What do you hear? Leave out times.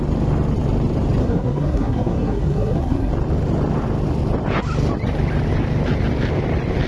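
Wind buffeting the phone's microphone on a moving vehicle, over the vehicle's steady low running and road noise.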